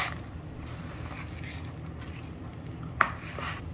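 Metal spoon stirring a raw ground-meat mixture in a plastic bowl: soft, wet squishing and scraping, with one sharp click about three seconds in.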